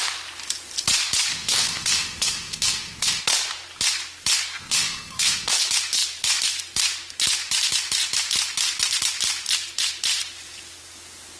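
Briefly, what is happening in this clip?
Rapid rifle fire.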